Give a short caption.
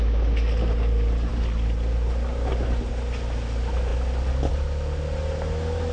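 Off-road truck engine running low and steady at crawling speed.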